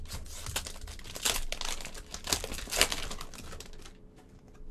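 Foil trading-card pack being opened by hand, the wrapper crinkling and crackling for about four seconds before it dies away.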